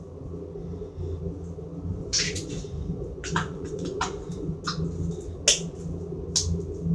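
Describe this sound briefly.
Blue glitter slime being poked and squeezed by hand, making irregular sharp clicks and pops, a few much louder than the rest, over a steady low hum.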